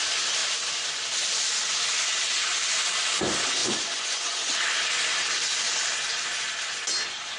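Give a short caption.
Marinated chicken pieces sizzling in a wok of hot oil with sautéed onion and garlic.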